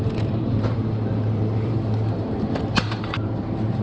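Steady low hum of a supermarket's refrigerated display shelves, with light plastic clicks and crackles as packaged food and a plastic milk jug are handled, the sharpest cluster of clicks a little past two and a half seconds in.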